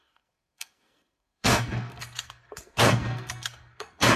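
Three shots from a Winchester Model 70 bolt-action rifle in .300 Win Mag, fired in quick succession about 1.3 seconds apart, each with a short echo. Metallic clicks of the bolt being worked come between the shots, and a light click comes before the first one.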